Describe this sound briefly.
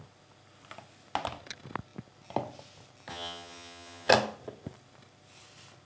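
Wooden spoon tapping the skin of a halved pomegranate set cut-side down on the grid of a plastic seed-removing bowl, knocking the arils out through the grid. A few scattered knocks come first.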